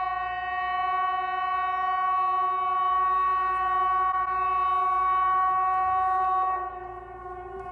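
Civil-defence outdoor warning siren sounding one steady, unwavering tone. It comes in suddenly, holds loud for about seven seconds, then drops away to a fainter tone echoing from further sirens across the city. The roughly seven-second blast matches Sweden's public warning-system signal.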